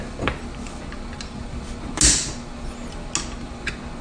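New plastic distributor cap being seated on a distributor and clipped down: a few light clicks, the sharpest about two seconds in and another about a second later.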